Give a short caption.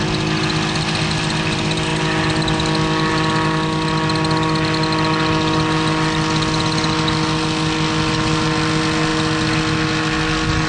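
Paramotor engine and propeller of a powered paraglider running steadily at takeoff power.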